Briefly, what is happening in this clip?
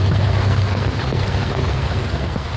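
Steady rain falling.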